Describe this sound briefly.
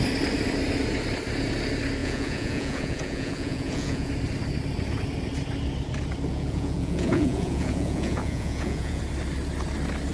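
MAZ truck's diesel engine running steadily to drive the HMF 2120 loader crane's hydraulics during unloading.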